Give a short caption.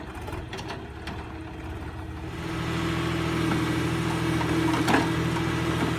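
Diesel tractor engines running.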